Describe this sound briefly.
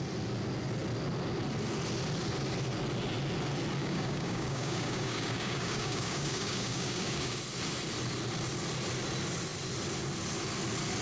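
Gas-turbine-powered modified pulling tractor (Isotov helicopter turbine) under full load, a heavy rumble with a high steady whine on top.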